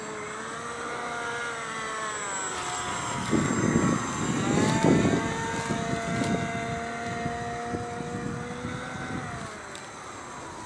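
Radio-controlled model airplane's motor and propeller whining as it flies past, its pitch falling and rising as it comes and goes, with a louder rushing noise about three and a half to four and a half seconds in.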